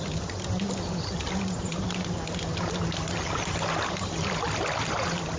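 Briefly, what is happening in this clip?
Trickling, burbling water with many small sharp splashes and clicks, over a low steady hum.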